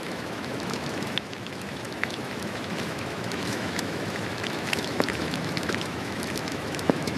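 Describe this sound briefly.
Eggs sizzling as they fry on a hot flat stone over a campfire: a steady spattering with many scattered sharp pops.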